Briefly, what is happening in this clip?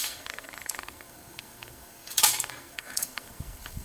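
Airsoft pistol firing: a faint click.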